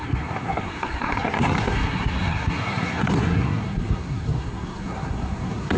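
Aerial fireworks shells bursting: sharp bangs about a second in and again about three seconds in, and the loudest near the end, with crackling and a low rumble between.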